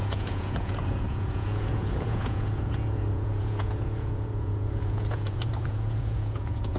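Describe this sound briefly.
A small fishing boat's motor running steadily while trolling.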